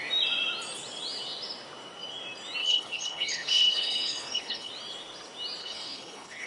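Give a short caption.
Many birds chirping and calling over a steady background hiss.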